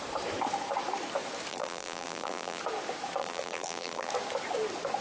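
Pigeon pecking at grain on sand: quick, irregular beak taps and clicks, a few a second.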